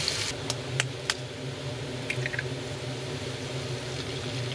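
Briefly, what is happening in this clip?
Food frying in oil in a pan.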